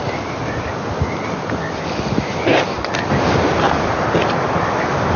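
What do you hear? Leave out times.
Steel digging fork worked into loose garden soil, stepped down and rocked forward and back: a low, steady crunching and scraping of soil. A few brief sharp sounds stand out.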